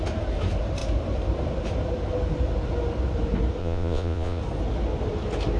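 Steady low rumble of a passenger train running at speed, heard from on board as it passes close alongside a freight train of covered grain hoppers. Scattered sharp clicks of wheels over the rails run through it.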